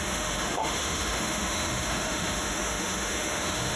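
Toyota Calya engine idling steadily at operating temperature, a plain even running noise. A single short, sharp knock sounds about a second in.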